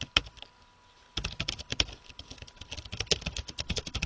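Typing on a computer keyboard: a few keystrokes, a pause of about a second, then a fast, continuous run of keystrokes.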